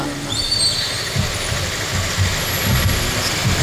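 Steady low rumble and hiss of background noise during a gap in speech.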